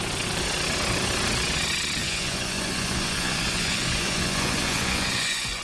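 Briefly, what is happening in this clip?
Motorized wire wheel buffing CV joint bolts clean.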